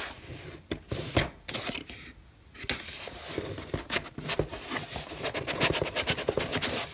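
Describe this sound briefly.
Cardboard tablet box being opened by hand: irregular rustling and scraping of the card flaps and lid, broken by quiet pauses. Scattered sharp clicks and knocks.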